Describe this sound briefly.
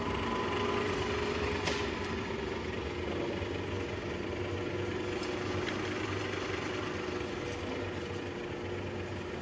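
Steady machinery drone: a held mid-pitched hum over a low rumble.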